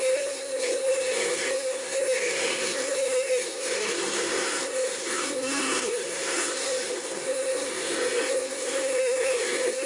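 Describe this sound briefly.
Scroll saw running with a steady hum and hiss as its blade cuts a disc out of a wooden board.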